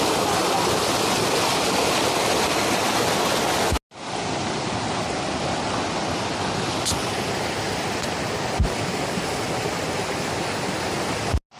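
River water rushing steadily over rocks and through a narrow rock channel, loud at first. After a cut about four seconds in, a quieter rush of water from a pool and small cascade, with a few faint knocks.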